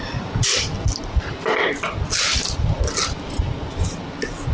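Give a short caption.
Spatula scraping soft almond cream out of a stainless steel mixing bowl into a piping bag.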